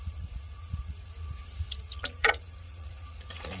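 Light metallic clicks and clinks from hand work on the open valve train of a Cat C15 diesel engine, with a short cluster of sharp clicks about two seconds in, over a steady low hum.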